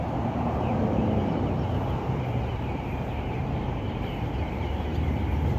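Steady outdoor background noise with faint bird chirps.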